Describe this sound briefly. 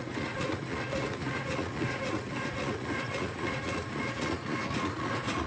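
Cook Essentials electric mandoline switching on suddenly and running with a steady motor whir and rapid clicking as a cucumber is pushed down the feed chute onto the thin-slice disc and sliced.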